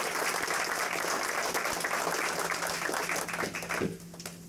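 Audience applauding at the end of a talk, a dense patter of claps that thins out and stops about four seconds in, with a few last scattered claps.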